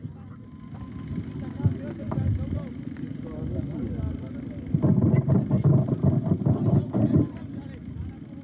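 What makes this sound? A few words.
outdoor ambience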